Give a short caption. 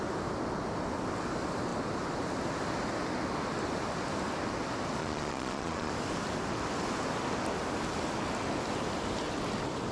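Ocean surf washing steadily, with wind rumbling on the microphone.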